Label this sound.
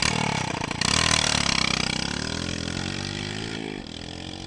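motorcycle engine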